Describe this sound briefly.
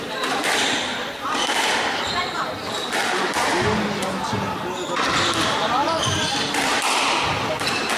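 Squash ball knocks.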